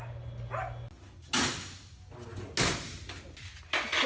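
A door being opened, with two loud bangs about a second apart. A low steady hum cuts off about a second in.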